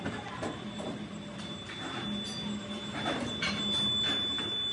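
Motor-driven trough mixer for foundry moulding sand running: a steady pulsing hum with irregular scraping knocks as the sand is churned, and a high whine that gets louder near the end.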